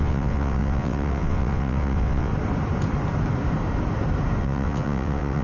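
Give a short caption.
Steady low rumble of tyres and engine heard inside a car's cabin while driving at about 30 mph on a snow-covered road.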